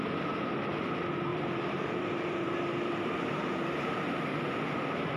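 Steady hum and hiss of a stationary Vande Bharat electric train set, with a thin steady whine and a lower tone that fades out about three and a half seconds in.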